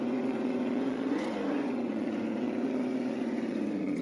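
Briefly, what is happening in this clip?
Electric motor and gear drive of a 1/8-scale RC crawler whining as it drives over rough ground, its pitch dipping and rising with throttle and load.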